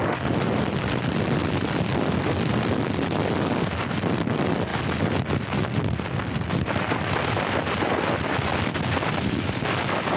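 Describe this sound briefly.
Loud, steady wind rushing over the microphone, with a dense run of small knocks and rattles through it.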